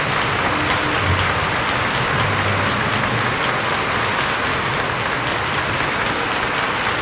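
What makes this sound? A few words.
audience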